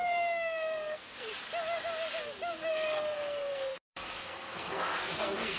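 Young black dog howling at a pet blaster dryer: long, wavering howls that slide down in pitch, over the steady rush of the dryer's air. The sound cuts out briefly twice in the second half.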